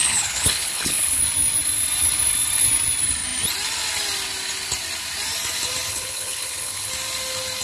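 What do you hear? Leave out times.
Corded electric drill spinning a flexible wire cable inside a motorcycle exhaust header pipe to scour out carbon.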